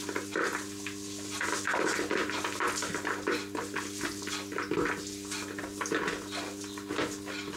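Feta cheese being crumbled by hand into a plastic mixing bowl: soft handling noise with irregular light clicks and knocks as the fingers and cheese touch the bowl, over a steady low hum.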